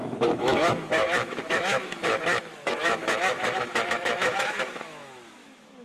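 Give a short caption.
Lamborghini Aventador's V12 with a sports exhaust being revved over and over, the exhaust crackling and popping rapidly.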